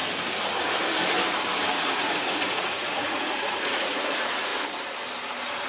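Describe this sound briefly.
OO gauge Class 37 model diesel locomotive running steadily round the layout: a continuous whir from its small electric motor and wheels on the track.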